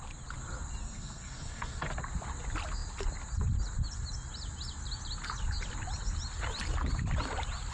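Kayak paddling: water splashing and dripping from the paddle, with two heavier low knocks about three and a half and seven seconds in. A bird chirps a quick run of notes in the middle.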